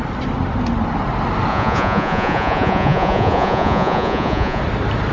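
Motor vehicle traffic: a steady engine hum with road noise that swells a little in the middle and eases off again.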